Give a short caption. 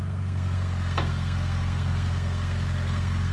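Komatsu PC60-5 excavator's diesel engine idling steadily.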